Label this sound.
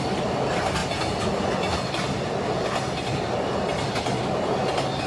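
freight train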